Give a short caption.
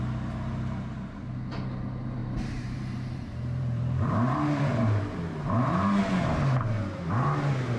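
Mercedes-AMG GT Black Series twin-turbo V8 running on a chassis dyno: held at a steady speed with the rollers turning.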